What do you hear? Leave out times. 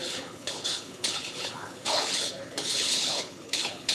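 A metal spatula scraping and stirring semolina and onions around a large metal kadai in repeated, uneven strokes. This is the dry roasting of rava with onions for uppittu, stirred non-stop on medium flame.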